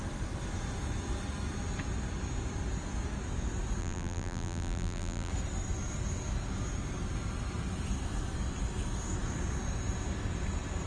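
Steady hum of a DJI Mavic quadcopter's motors and propellers while it hovers in place, over a low, even rumble.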